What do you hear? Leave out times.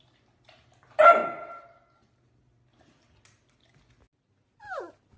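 Labrador puppy barking in short, sharp, fairly high barks.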